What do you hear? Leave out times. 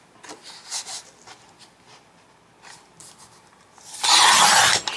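Paper being handled and pressed during craft work.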